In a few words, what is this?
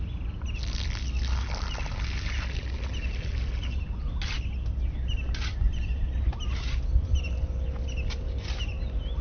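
shovel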